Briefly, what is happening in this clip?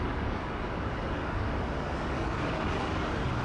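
Busy city street ambience: a steady wash of traffic noise.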